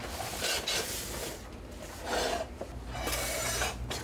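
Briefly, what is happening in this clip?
Workshop handling sounds: scattered clinks and knocks of 4130 chromoly bicycle tubes being set down on a metal-topped bench, mixed with scraping and rustling as a long cardboard box is handled.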